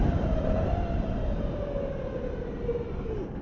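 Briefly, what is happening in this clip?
Go-kart engine heard from the driver's seat, revving up and falling back again and again, with several sudden drops as the throttle is lifted.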